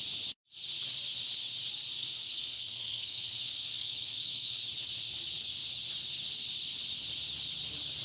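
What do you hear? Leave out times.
Hundreds of male day-old chicks peeping all at once inside stacked cardboard chick boxes, a dense, continuous high chatter. A vehicle engine idles low underneath.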